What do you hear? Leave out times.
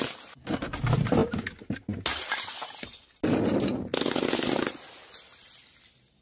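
Glass jars and bottles smashing on paving tiles.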